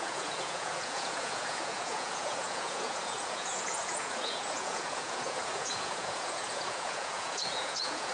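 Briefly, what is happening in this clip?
Steady rushing outdoor background noise, with a handful of short, high bird chirps over it.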